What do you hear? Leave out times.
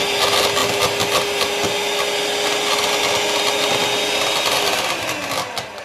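Electric hand mixer whisking egg whites to stiff peaks in a plastic measuring jug: a steady motor whine with a rattle of clicking beaters.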